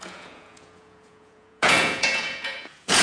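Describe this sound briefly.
Metal tools and parts clattering against metal: a few light clicks.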